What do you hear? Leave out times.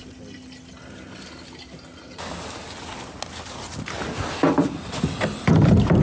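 Gasoline pouring from a large plastic jerry can into a small plastic gas can.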